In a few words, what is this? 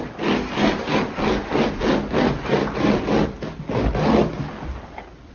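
carpet rubbing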